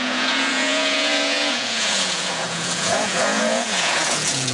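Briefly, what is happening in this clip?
Rally car engines revving hard through the gears as cars drive a gravel stage, the pitch climbing and dropping sharply again and again at each shift and lift, with a steady hiss of tyres on gravel.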